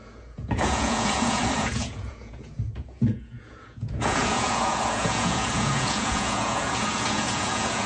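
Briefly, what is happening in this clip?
Bathroom tap running into a sink.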